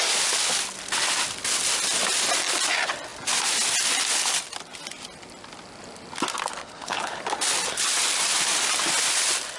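Plastic bags and packaging rustling and crinkling in bursts as trash is rummaged through and shifted in a dumpster, with scattered sharp clicks and knocks; it goes quieter for a second or two about midway.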